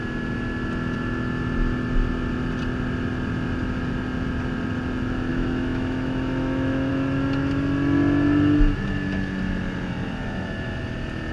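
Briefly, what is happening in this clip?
Onboard sound of a 2022 Porsche Cayman GT4's naturally aspirated flat-six engine being driven hard on track, heard inside the cabin.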